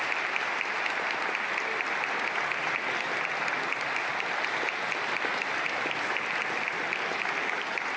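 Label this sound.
audience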